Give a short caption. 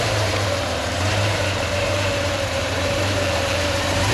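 McLaren F1's BMW V12 running at low revs as the car creeps along.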